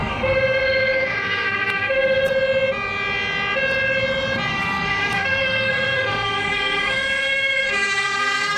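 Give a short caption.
Fire engine's two-tone siren alternating between a high and a low note over motorway traffic noise, growing louder as the truck approaches.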